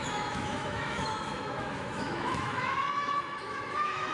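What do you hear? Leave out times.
Indoor basketball game: a ball bouncing on a hardwood court, sneakers squeaking and players and spectators shouting.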